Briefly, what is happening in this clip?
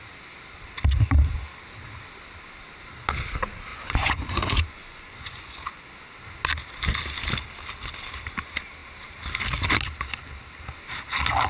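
Whitewater rapids rushing steadily, broken by irregular bursts of splashing and knocks against the kayak-mounted camera.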